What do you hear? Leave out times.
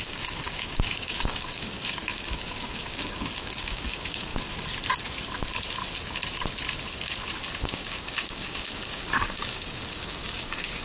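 Underwater sound heard through a diver's camera housing.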